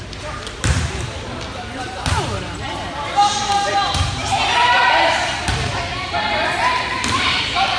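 Volleyball rally in a gymnasium: about six sharp smacks of the ball being served, passed and hit, spread over the few seconds, with players and spectators shouting and calling in the middle of the rally.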